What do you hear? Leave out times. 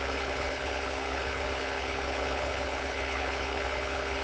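AUTOOMMO cordless tire inflator's compressor running steadily, pumping up a flat motorcycle front tire. The hum holds a constant pitch and level throughout.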